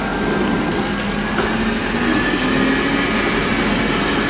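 Robot vacuum cleaner running with a steady hum.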